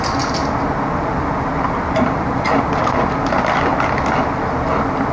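A person chewing a thick kettle-cooked potato chip: faint, irregular crunches that start about one and a half seconds in and cluster for a couple of seconds. Very crunchy.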